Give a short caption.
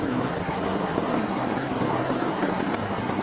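Steady rushing noise of wind and ocean surf.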